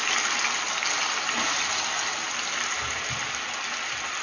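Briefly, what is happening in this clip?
Marinated chicken pieces deep-frying in hot coconut oil: a continuous hiss of sizzling, bubbling oil with faint crackles, just after the pieces go in. It gradually quietens as the oil settles over a low flame.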